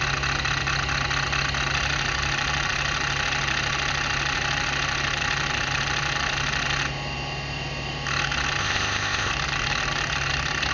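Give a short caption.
Conner CP30174E 170MB hard drive's head actuator seeking rapidly and continuously: a dense buzzing chatter of seeks over the steady hum of the spinning platters.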